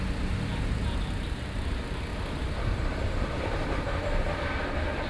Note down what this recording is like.
Road construction, Sony PCM D50 + Soundman OKM II